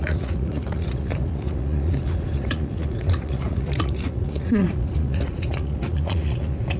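Close-miked chewing of pizza, with small wet mouth clicks. About two-thirds through comes a short falling hum-like vocal sound from the eater.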